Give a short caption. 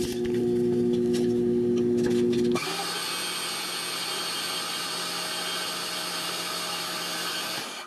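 Portable metal-cutting band saw running: first a steady motor hum.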